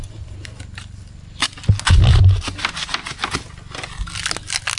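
Crackling, snapping and scraping of dry leaves, twigs and bamboo being handled and stepped through in undergrowth, with one loud, dull thump about one and a half seconds in.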